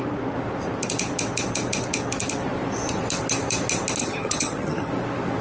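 A watercolour brush clicking against the paint pans and metal palette tin while paint is mixed: two short runs of quick, light ticks, about five or six a second.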